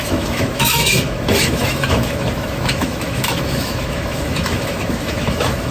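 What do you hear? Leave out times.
A metal ladle stirring and scraping sha cha sauce in a large iron wok over a steady background noise, with sharp clinks of ladle against wok now and then.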